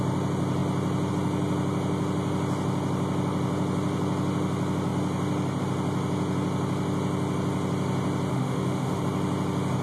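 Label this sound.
car exhaust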